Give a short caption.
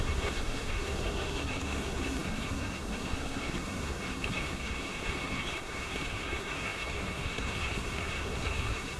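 Steady outdoor night ambience.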